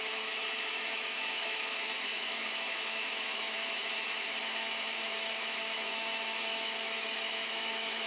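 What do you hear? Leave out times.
Countertop blender motor running steadily at full speed.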